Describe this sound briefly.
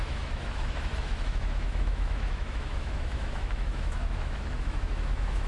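Steady outdoor town background noise: a strong low hum and rumble with an even hiss over it, and no distinct events.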